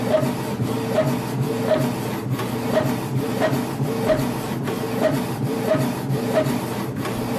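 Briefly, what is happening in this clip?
Canon Pixma TR4720 inkjet printer printing a two-sided copy.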